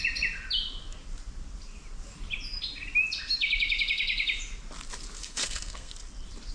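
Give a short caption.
Wild songbirds singing: repeated bursts of rapid high trills and chirps, over a steady low rumble in the background.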